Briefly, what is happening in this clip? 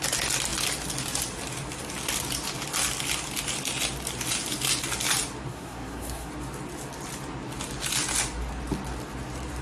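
Crinkling and rustling handling noise, coming in several bursts with short pauses between them.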